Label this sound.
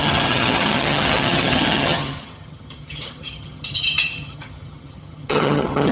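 drill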